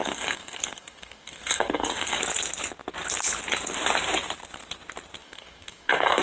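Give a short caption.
Slime full of small colourful beads being pressed, squeezed and stretched by hand, making crackly, crinkling clicks.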